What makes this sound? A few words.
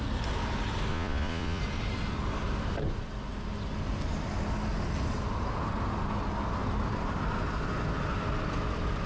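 car door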